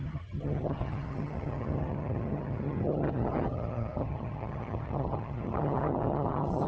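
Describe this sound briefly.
Road traffic going by, with wind buffeting the microphone.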